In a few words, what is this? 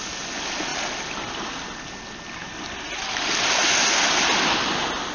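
water splashing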